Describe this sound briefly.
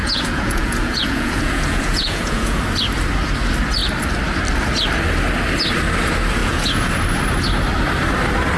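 Street ambience.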